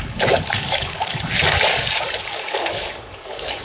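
Water splashing around a small boat, loudest for a moment about one and a half seconds in.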